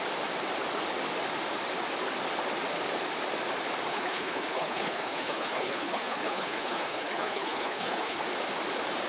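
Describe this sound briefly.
Rocky stream running over boulders: a steady rush of water.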